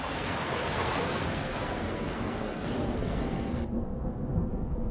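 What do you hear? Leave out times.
Steady rushing ambience of wind and surf.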